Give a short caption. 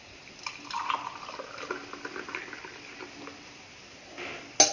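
Hot lemon-ginger water quietly poured from a steel pan through a wire-mesh tea strainer into two ceramic mugs, with small clicks along the way.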